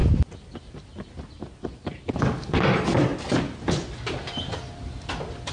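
Footsteps of two men running on hard ground: an uneven series of sharp steps, loudest about midway. Wind noise on the microphone is heard briefly at the very start.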